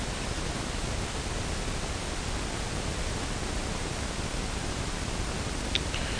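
Steady hiss of the voice recording's noise floor, with one brief click about five and a half seconds in.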